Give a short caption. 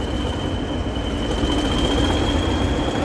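A diesel-hauled train running through a station.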